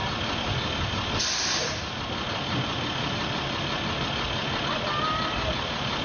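School bus engine idling steadily, with a short hiss of air from its air brakes about a second in.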